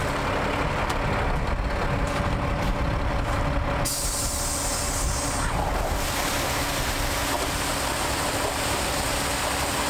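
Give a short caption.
A water truck's Caterpillar 3126 inline-six diesel runs.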